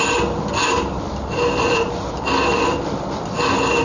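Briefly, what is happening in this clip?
Small needle file stroking across the steel tip of a vintage flat-blade screwdriver, dressing the blade.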